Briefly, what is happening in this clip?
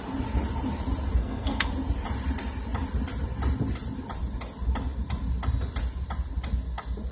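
A car driving on a wet road, heard from inside the cabin: a steady low rumble of engine and tyres with a hiss of spray, and many sharp, irregular ticks of raindrops hitting the windshield.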